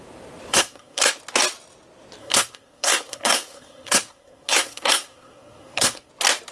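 Rekt OpFour CO2-powered pump-action foam dart blaster dry-fired with no dart loaded, pumped and fired about four times. Sharp pops of gas release and clacks of the pump come in groups of three, one group every second and a half or so. Firing empty spreads the CO2 cartridge lubricant through the gas system.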